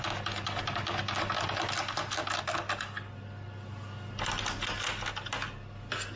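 Screwdriver backing screws out of the plastic underside of a Commodore 128D case: a rapid run of light clicks and scrapes for about three seconds, a short pause, then more clicks, over a steady low hum.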